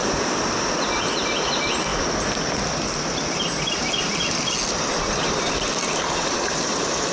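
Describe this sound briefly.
Steady rushing of flowing creek water over rocks, under a constant high insect drone.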